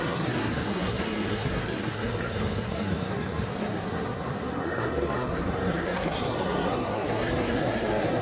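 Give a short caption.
Surf washing onto a beach, with wind rumbling on the microphone: a steady rushing noise.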